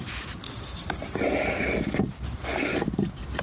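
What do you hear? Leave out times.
A bird sings a short run of high chirps.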